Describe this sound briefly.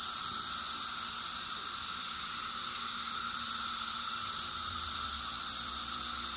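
Dense chorus of periodical cicadas.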